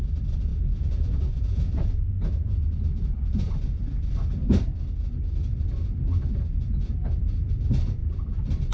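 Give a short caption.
Passenger train running along the track, heard from inside the carriage: a steady low rumble of wheels on rails, with occasional sharp knocks.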